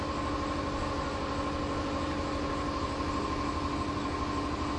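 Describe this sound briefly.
A steady motor hum holding one pitch, with a few brief knocks.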